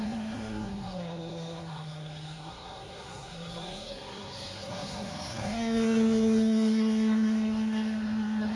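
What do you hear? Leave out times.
Model Pitts biplane's engine running in flight.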